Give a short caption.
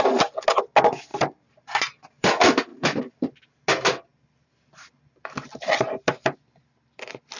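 Hands opening a hockey card box and taking out its cards: irregular rustling, scraping and light knocks of cardboard, packaging and cards being handled, in bunches broken by short pauses.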